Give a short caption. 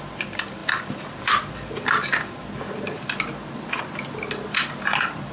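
Light, irregular clicks and taps of small plastic parts and steel needle-nose pliers being handled while a spring is worked into a plastic toy gearbox housing.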